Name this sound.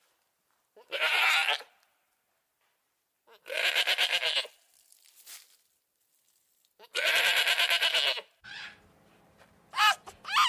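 goat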